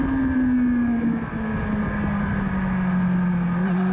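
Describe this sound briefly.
Motorcycle engine running hard on a circuit lap, heard from a camera on the bike.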